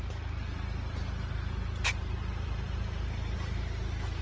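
Steady low hum of an idling engine, with a few faint clicks, the sharpest about two seconds in.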